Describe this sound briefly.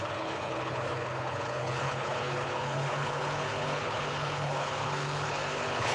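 Drag-racing car engines running loud.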